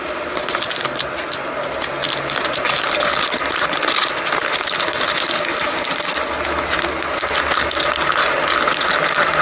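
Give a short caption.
Gift-wrapping paper crinkling and rustling as it is folded and creased around a small box, with many sharp crackles as the folds are pressed down.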